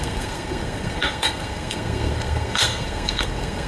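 Metal motorcycle clutch parts clicking and clinking as they are handled on a workbench: a few separate sharp clicks, the loudest about three seconds in.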